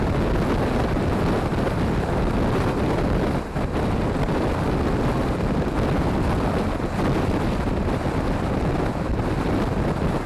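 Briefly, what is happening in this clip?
Heavy wind buffeting on a camera microphone on a moving motorcycle.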